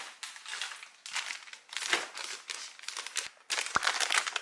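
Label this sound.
plastic packaging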